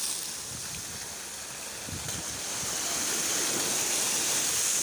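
Sea surf breaking and washing over shoreline rocks, a steady rushing that swells about two seconds in, with some wind on the microphone.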